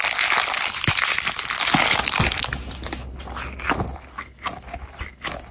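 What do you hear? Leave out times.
Thin clear plastic wrapper crinkling and tearing as it is peeled off bead-filled squishy toys.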